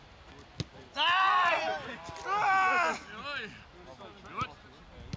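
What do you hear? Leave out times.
A football being kicked and passed on a grass pitch: repeated short, sharp thuds of boot on ball.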